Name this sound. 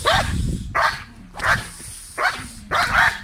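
dog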